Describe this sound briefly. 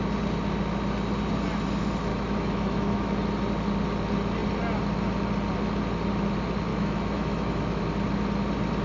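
Steady drone of a fire engine's diesel engine running on the fireground, with a constant hum over a low rumble.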